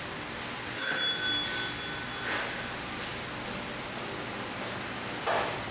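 A single bell-like ding about a second in, ringing out and fading over about a second: a workout interval timer's signal marking the end of one exercise and the start of the next. A short knock near the end.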